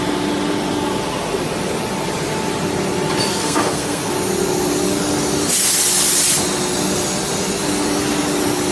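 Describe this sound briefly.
SUDIAO 4-axis ATC CNC router running, a steady machine hum with several held tones over a hiss.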